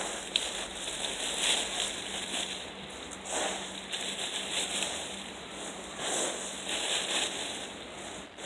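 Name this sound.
dry leaves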